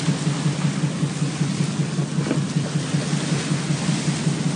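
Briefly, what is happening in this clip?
A boat's engine running with a steady, throbbing low rumble, heard from the open deck under a steady hiss of wind on the microphone.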